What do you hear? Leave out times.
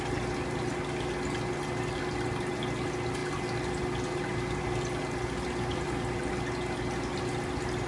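Aquarium filter running, water trickling steadily back into the tank, over a steady hum.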